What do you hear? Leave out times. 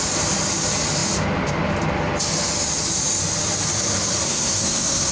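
Gravity-feed compressed-air paint spray gun hissing steadily as it sprays paint onto a car body panel, over a low steady hum.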